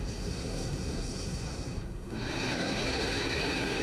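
A person breathing slowly and deeply: two long, soft breath sounds with a short pause between them, the second a little louder. It is paced yoga breathing while holding a pose.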